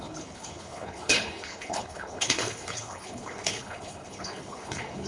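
Water bubbling at the boil in a steel pot, with a steel skimmer clinking against the pot several times as parboiled potato sticks are scooped out.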